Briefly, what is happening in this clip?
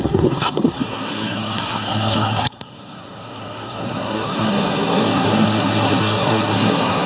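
Restored 1930s GE 10-inch oscillating desk fan with aluminum blades running, its motor giving a steady electric hum.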